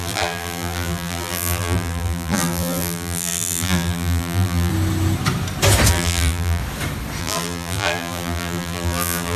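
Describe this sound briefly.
Highsun HXH330 high-speed hydraulic injection molding machine cycling on a 32-cavity plastic spoon mold.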